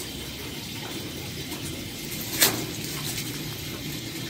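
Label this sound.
ambience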